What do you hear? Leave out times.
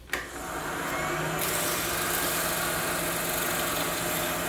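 Wood lathe running while 400-grit sandpaper is held against a spinning bocote pendant: a steady motor hum under the rasping hiss of sanding.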